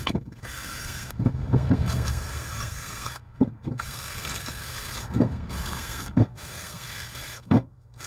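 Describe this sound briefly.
Cordless drill spinning a wire wheel brush against rusty steel clamshell motor mount plates, scouring off rust. The whir stops and restarts several times, with sharp clicks and knocks as the wheel and the plate bang about.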